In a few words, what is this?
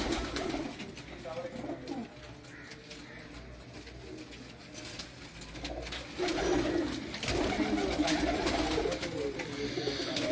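pigeon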